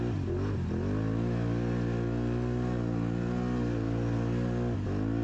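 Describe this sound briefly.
Can-Am Outlander 850 XMR ATV's V-twin engine revving up and down over and over under throttle on a muddy trail.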